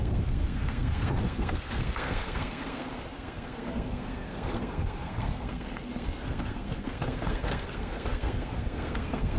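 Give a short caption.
Mountain bike riding fast down a rough, dry dirt trail: a constant rumble of tyres over dirt and wind on the microphone, with frequent short rattles and knocks from the bike over bumps.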